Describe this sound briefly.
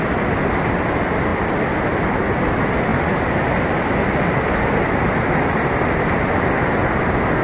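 Rain-swollen river in flood, muddy water rushing steadily over rocks in rapids.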